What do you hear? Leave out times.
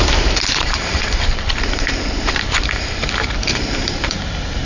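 Paper rustling and crinkling as a folded paper origami flower is handled, with small crackles throughout.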